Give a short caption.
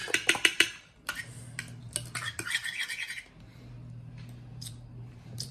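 Metal spoon clinking against a small sauce bowl while stirring wasabi into dipping sauce.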